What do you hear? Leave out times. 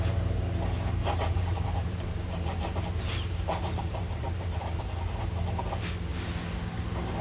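Steel medium nib of a Faber-Castell Grip fountain pen scratching over paper in short strokes as it writes a line of words, over a steady low hum.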